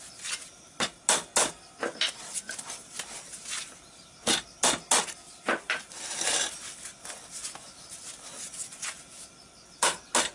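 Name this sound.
hammer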